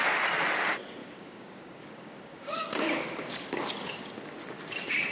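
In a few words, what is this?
tennis rally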